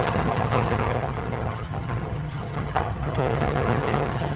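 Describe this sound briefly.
A heavy machine's diesel engine running under load while loose stone clatters and grinds as it is dumped or pushed.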